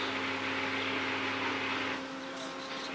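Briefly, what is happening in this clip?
A sailboat's engine running steadily under way: a constant hum under a rushing noise.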